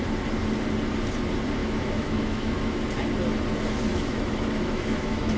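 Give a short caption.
Steady loud drone of a commercial kitchen exhaust hood fan, with a few light clicks of a spatula against a frying pan.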